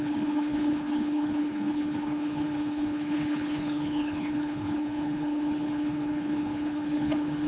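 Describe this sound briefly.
CNC wood router spindle running with a steady whine while routing grooves into a wood board.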